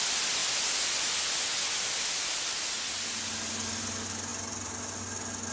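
Television static hiss from an old TV set, thinning out about three seconds in as a low steady hum takes over.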